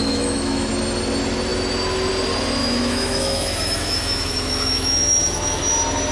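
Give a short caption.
Abrams tank's AGT1500 gas turbine engine spooling up during a start attempt.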